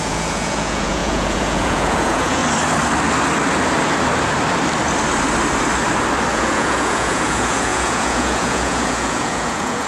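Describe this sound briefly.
City street traffic: cars passing with a steady rush of engine and tyre noise.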